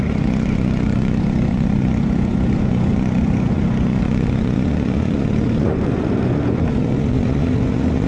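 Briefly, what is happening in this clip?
Margay Ignite K3 kart engine at racing speed, recorded onboard. Its note rises and falls several times as the kart accelerates down the straights and slows into the corners, over an even hiss of air and tyre noise.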